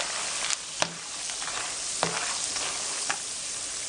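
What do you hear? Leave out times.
Raw peanuts sizzling in hot oil in a pan: a steady frying hiss with scattered crackles and pops.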